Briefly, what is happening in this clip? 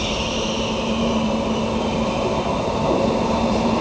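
A PKP Intercity ED250 Pendolino electric train running into a station and slowing.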